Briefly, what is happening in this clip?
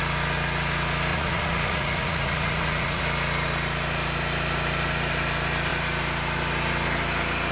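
Hustler zero-turn riding mower's engine running steadily at low speed, an even low-pitched drone with no change in revs.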